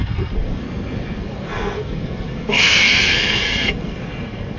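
A man's breaths close to the microphone: two loud rushing breaths, each about a second long, about three seconds in and again near the end, over a low rumble.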